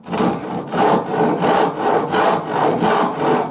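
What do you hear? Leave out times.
1880s Richardson Bros. No. 7 hand rip saw ripping down the grain of a wooden board held in a vise.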